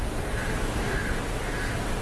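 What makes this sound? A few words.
microphone noise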